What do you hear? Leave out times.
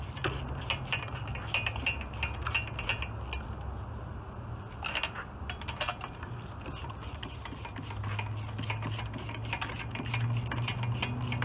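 Hand ratchet clicking in quick runs, with light metal clinks of the socket and extension, as spark plugs are tightened into the cylinder head.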